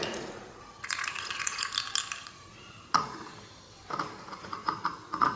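Light clicks, rattling and scraping of a hard 3D-printed plastic cup being handled against its plastic base. There is a dense scraping patch early on, a sharp click about midway, and a run of smaller knocks near the end.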